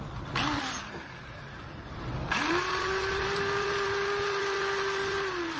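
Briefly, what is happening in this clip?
Handheld electric angle grinder running with an abrasive disc, grinding and smoothing the point of a forged steel spike, throwing sparks.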